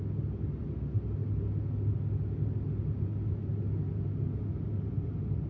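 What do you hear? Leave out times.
Cabin noise of a Bombardier Q400 turboprop airliner on approach with its landing gear down, heard beside the propeller: a steady, loud, low drone of the PW150A engines and six-blade propellers mixed with airflow noise.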